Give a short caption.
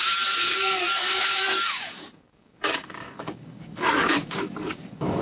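Angle grinder cutting a steel tube.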